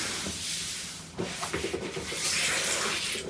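A fabric backpack being pulled across a laminate floor and handled, its cloth rubbing and rustling, with a short sharp click near the end.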